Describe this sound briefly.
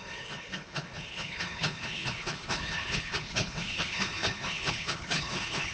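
Steam locomotive approaching with a dense, regular rhythm of exhaust and rail noise.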